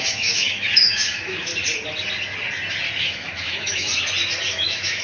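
Many small cage birds chirping and tweeting together, a dense, continuous chatter of short high calls.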